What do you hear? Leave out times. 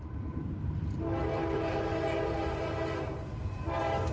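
Norfolk Southern diesel freight locomotive horn sounding a sequence of long blasts.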